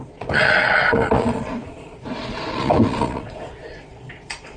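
Beer poured from a can into a glass: a fizzing, splashing pour in two stretches of about a second and a half each, with two light knocks about a second in.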